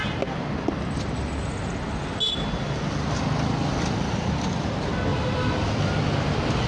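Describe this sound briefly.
Street traffic rumbling, with short high horn toots a few times.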